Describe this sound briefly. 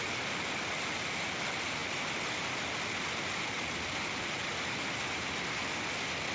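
Whitewater rapid rushing over boulders: a loud, steady, unbroken rush of water.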